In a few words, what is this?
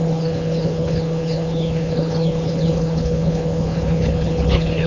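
bird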